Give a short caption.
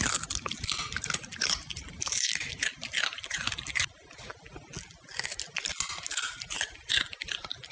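An Italian greyhound crunching and chewing a raw carrot stick: spells of crisp crunches with short pauses between.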